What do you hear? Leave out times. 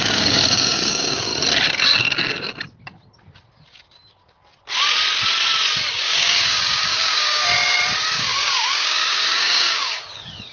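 Electric drill spinning a eucalyptus stick through the cutting blade of a dowel-maker jig at the 18 mm hole, shaving it into a round dowel: a steady whine with a cutting rasp.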